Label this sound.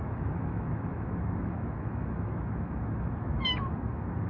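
cat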